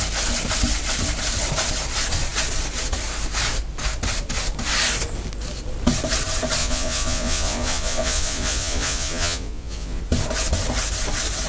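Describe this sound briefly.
Wax brush scrubbing dark brown furniture wax into a bare pine top with quick back-and-forth strokes of bristles on wood, stopping briefly a few times.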